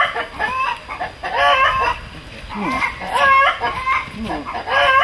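Chickens clucking faintly, a short run of clucks about every second and a half.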